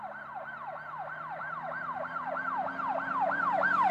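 Police-style yelp siren, its pitch sweeping up and down about three to four times a second, growing steadily louder.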